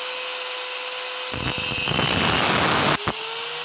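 Handheld angle grinder with a cut-off disc: its steady whine as it runs free, then about a second and a half in the disc bites into the steel of a T-handle socket wrench and the sound turns to a louder, grating cutting noise. The cutting breaks off briefly just after three seconds and starts again near the end.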